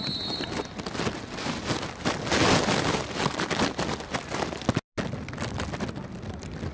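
Rain pattering close to the microphone, many small ticks over a steady hiss, with a louder spell of hiss about two seconds in. The sound cuts out for a split second about four and a half seconds in.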